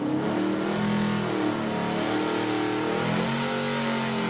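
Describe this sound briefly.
Pro Stock 4x4 GMC pulling truck's engine running hard under load while pulling the sled.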